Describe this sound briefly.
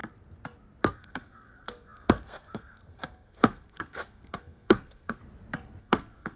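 Tennis ball hit over and over with a racket on forehand strokes and bouncing on asphalt.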